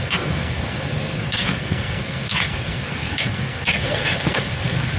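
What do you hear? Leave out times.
A utensil scraping and clicking against a wide shallow pan as a stir-fry in red sauce is stirred, with the food sizzling over a portable gas burner.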